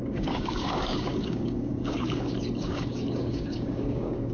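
Water trickling and lapping around a fishing kayak over a steady low hum, with a short run of quick high ticks about three seconds in.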